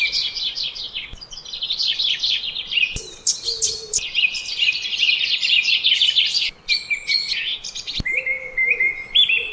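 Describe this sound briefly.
Birds singing: a continuous run of rapid trilled phrases and high chirps, one after another with short breaks between them.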